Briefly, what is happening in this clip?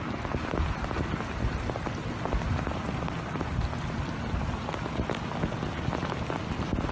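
Hailstorm: first dense, irregular clicks of hailstones striking ground and vehicles.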